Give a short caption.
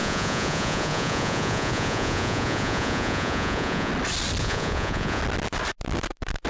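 Nitrous-oxide hybrid rocket motor ignites suddenly and burns with a loud, steady rushing noise, heard on the rocket's own onboard camera and overloading its microphone.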